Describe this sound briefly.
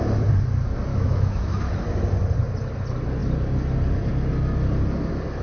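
Motorcycle engine running while riding on the road: a steady low rumble.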